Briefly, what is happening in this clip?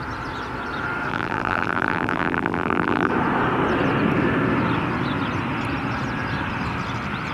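Boeing 737-800's CFM56-7B jet engines on landing approach, the noise growing steadily louder as the airliner comes in and passes low overhead.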